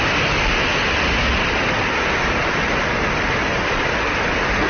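Heavy rain pouring down, a loud steady hiss. A brief low rumble comes in about four and a half seconds in.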